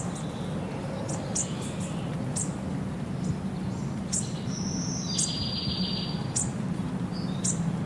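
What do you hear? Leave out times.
Looping birdsong background track.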